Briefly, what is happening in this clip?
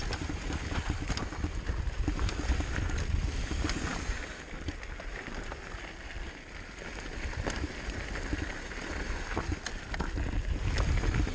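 Mountain bike descending a rocky gravel trail: tyres crunching over stones, with the frame, chain and components rattling in many quick, irregular knocks over a steady low rumble.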